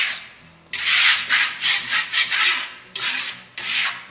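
Hand trowel scraping over wet clay plaster in repeated strokes, with a short pause about half a second in. This is compressing an over-wetted plaster surface: the trowel drags through slurry instead of pressing the clay tight.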